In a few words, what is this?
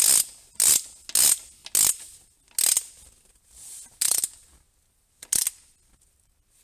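ratchet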